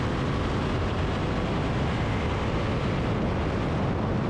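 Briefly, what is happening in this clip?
The 305 cubic-inch V8 of a winged dirt sprint car running at speed around the track, heard from the cockpit: loud and steady throughout.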